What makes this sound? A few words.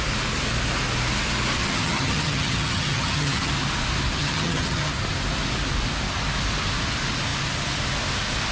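wind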